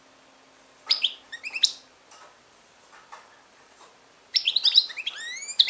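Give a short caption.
Caged European goldfinch singing: long bouts of fast, high twittering mixed with rattling buzzy notes, broken by short pauses and a few brief single notes.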